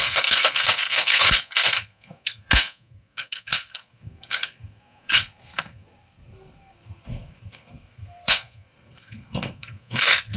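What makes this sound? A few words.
pistol slide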